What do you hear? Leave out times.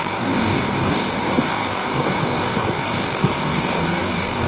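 A steady hum made of several held tones.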